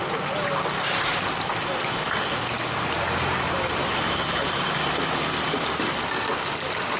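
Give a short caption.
Batter fritters deep-frying in a wok of hot oil, bubbling and sizzling steadily.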